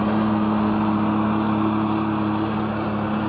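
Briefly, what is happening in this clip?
Jet ski engine powering a flyboard through its hose.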